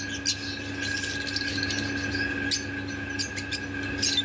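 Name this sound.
lovebird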